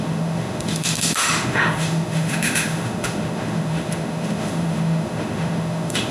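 King crab leg shell being snapped and cracked open by hand: a few sharp cracks about a second in, the loudest among them, then smaller crackles, and another short run of cracks near the end.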